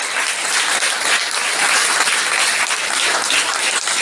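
An audience applauding, many hands clapping together in a dense, steady patter.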